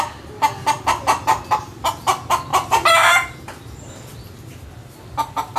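Chickens clucking in quick, rapid calls, stirred up, with one louder drawn-out squawk about three seconds in. After a short lull the clucking starts again near the end.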